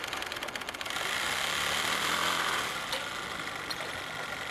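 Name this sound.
steam engine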